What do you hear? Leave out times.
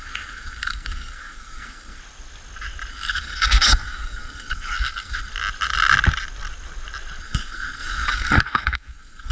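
Muffled rubbing and knocking from a GoPro camera worn under a diver's neoprene hood as the wearer walks over shore rocks, with water lapping.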